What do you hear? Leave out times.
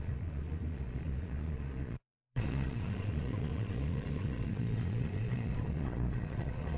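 Steam-hauled train running along the rails, a steady loud rumble heard on board.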